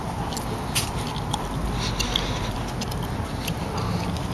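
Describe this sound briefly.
The LS1 5.7-litre V8 of a 2001 Pontiac Trans Am WS6 idling steadily, fitted with a Texas Speed Torquer V2 camshaft (232/234, 112 LSA), long-tube headers and a Hooker Aero cat-back exhaust. A few sharp clicks sit over it.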